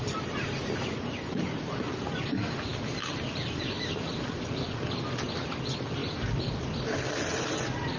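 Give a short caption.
People eating with their hands from steel plates: scattered soft clicks and scrapes of fingers and food against the metal.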